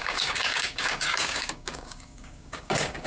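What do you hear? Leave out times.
Small metal die-cast model cars being handled on a hard surface.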